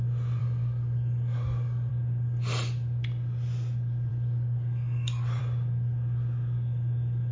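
A man breathing heavily, with several audible breaths in and out and one sharp gasp about two and a half seconds in, as the burn of a spoonful of super hot pepper sauce builds in his mouth. A steady low hum runs underneath and is the loudest sound.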